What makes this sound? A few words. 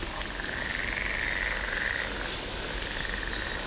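frog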